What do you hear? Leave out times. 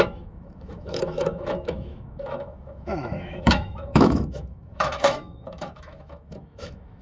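Metal clinks and knocks of an adjustable wrench tightening the arbor nut that clamps a new abrasive cutoff wheel on an old Makita chop saw. The taps come irregularly.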